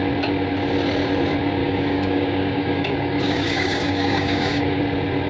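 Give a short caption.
Wood lathe motor humming steadily while a hand-held turning tool cuts a spinning cylinder of wood, a continuous scraping rasp of shavings being peeled off.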